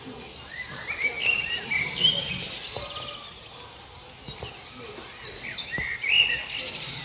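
Songbirds singing in short chirping phrases over a faint outdoor background, with a louder phrase near the end.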